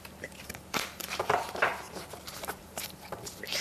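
Tarot cards being handled and turned over: a sharp tap about a second in, then faint rustling and light clicks of the cards.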